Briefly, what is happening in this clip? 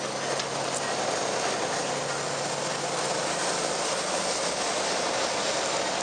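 Cab interior noise of a MAN TGA XXL truck on the move: its diesel engine running steadily under road and tyre noise.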